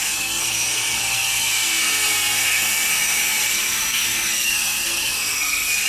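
Hercules 3.5-channel electric coaxial RC helicopter in flight: a steady whine of its small electric motors and spinning rotors. The pitch dips briefly about five and a half seconds in.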